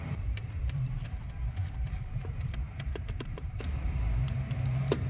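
Torque wrench ratchet clicking in short irregular runs as exhaust manifold bolts are tightened, with one stronger click about five seconds in, over a steady low rumble.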